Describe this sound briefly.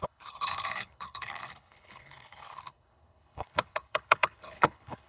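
Pieces of aluminum scrap clinking and scraping as they are handled. There is a scraping stretch early on.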